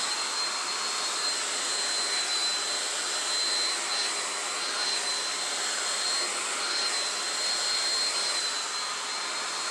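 Andis hand-held hair dryer blowing steadily: a rush of air with a high, steady motor whine. Right at the start the whine jumps up in pitch as the dryer is switched to its medium setting.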